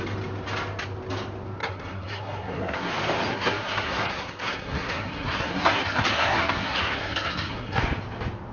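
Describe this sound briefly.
Scrap aluminum clattering and banging as it is unloaded.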